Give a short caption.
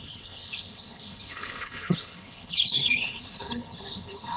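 Woodland dawn chorus: several songbirds singing at once, faint, a continuous tangle of overlapping chirps, trills and whistles.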